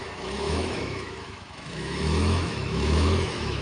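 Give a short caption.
A motor vehicle engine running and revving.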